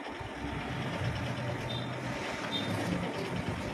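Road traffic: a large motor vehicle's engine rumbling, with two short high beeps about two and three seconds in.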